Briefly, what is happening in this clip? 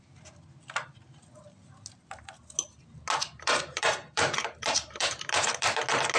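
A tool scraping and clicking through cement mortar being mixed. It starts with a few scattered strokes.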